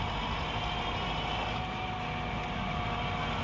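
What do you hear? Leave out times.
AgXeed AgBot tracked field robot running steadily as it pulls a tillage implement across the field.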